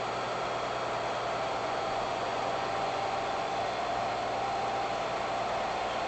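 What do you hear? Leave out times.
Big rig's diesel engine running at a steady pitch, pulling an eight-axle crude oil tanker loaded to about 145,000 lb.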